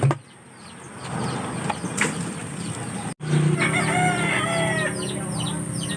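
A rooster crowing once, about three and a half seconds in, over a steady low hum and a run of short high chirps. A short knock comes near the start.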